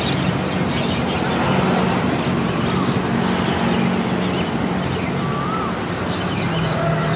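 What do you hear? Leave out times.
Railway passenger coaches rolling past close by, their wheels and running gear making a loud, steady running noise with a low hum.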